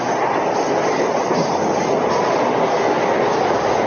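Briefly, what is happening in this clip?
High Speed Train (InterCity 125) passing at speed: a steady, dense rush of diesel power car and wheels running on the rails.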